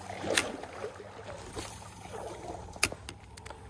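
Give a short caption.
Stream water moving and sloshing close to the microphone.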